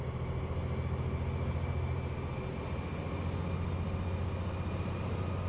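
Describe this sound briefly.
KiHa 187 series diesel railcar's engine and driveline heard inside the passenger cabin: a deep engine drone under a thin, high-pitched whine, apparently from the transmission gears.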